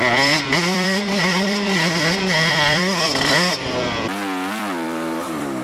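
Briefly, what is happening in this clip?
Motocross bike engines revving up and down through the throttle and gear changes, heard from rider-mounted cameras. First comes the 2018 Husqvarna 125 TC two-stroke.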